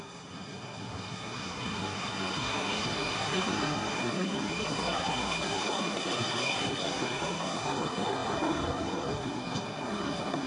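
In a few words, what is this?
tram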